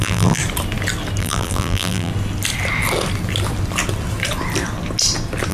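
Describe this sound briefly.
Chewing and biting into fried chicken.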